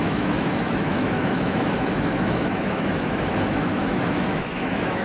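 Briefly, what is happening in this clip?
ERW steel tube mill running: a steady, loud industrial din from the forming and sizing roll stands and their drives, with a hiss of coolant spraying over the rolls.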